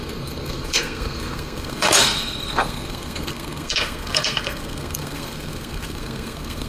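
A few scattered metal-on-metal clicks and clinks as hand tools (wrench, screwdriver, feeler gauge) work the rocker-arm adjusting screw and lock nut while the valve clearance is set. The loudest is a sharp clink with a brief ring about two seconds in.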